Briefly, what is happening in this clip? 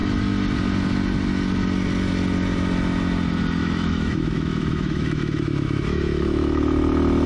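Kawasaki KLX 300R dirt bike's single-cylinder four-stroke engine being ridden.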